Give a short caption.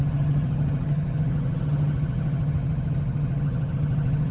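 An engine idling steadily with an even low hum, most likely the work platform's vehicle engine kept running beneath the crew.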